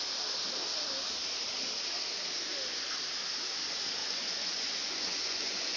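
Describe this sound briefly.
Small waterfall pouring down between boulders: a loud, steady rush of falling water.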